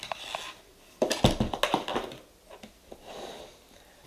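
Handling noise: the plastic body of a Makita backpack vacuum and its harness straps knocking as the unit is set down on a table, with a dull thump about one and a half seconds in, then light rustling.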